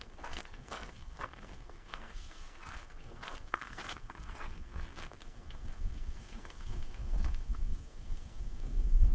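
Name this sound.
footsteps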